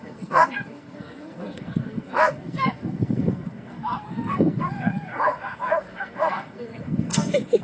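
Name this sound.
dog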